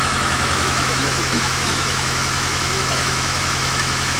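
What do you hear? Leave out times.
A vehicle engine idling steadily, a low even rumble that holds unchanged throughout.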